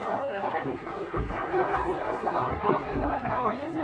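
Several people chatting at once, their voices overlapping, with a low rumble in the middle.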